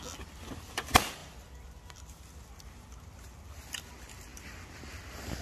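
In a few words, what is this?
balloon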